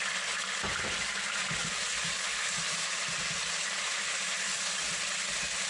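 Seasoned oxtail pieces sizzling steadily as they brown in hot oil in a pot, with a few low knocks in the first couple of seconds.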